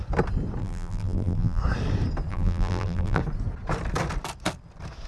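A large wheeled plastic tank being shoved and scraped into a car trunk: a string of hollow knocks, clicks and creaks, several bunched together near the end, over a low rumble.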